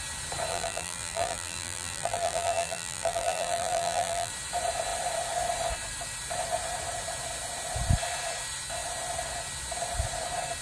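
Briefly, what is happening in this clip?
Cordless drill spinning an engine valve against its seat through a rubber hose on the stem, lapping the valve with grinding compound.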